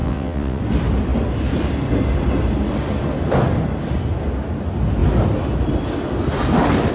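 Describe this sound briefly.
Freight train of multilevel autorack cars rolling past, its wheels rumbling and clacking on the rails.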